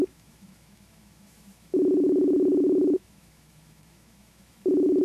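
Ringback tone of an outgoing phone call that is ringing unanswered: a low, steady two-pitch buzz-tone, about a second and a quarter long, repeating every three seconds or so. One ring ends just in, a full ring comes about two seconds in, and another begins near the end.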